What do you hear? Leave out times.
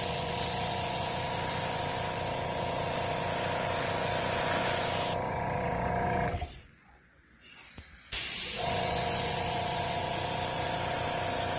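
Airbrush spraying paint through mesh netting onto a lure to lay on a scale pattern: a steady hiss of air with a hum beneath.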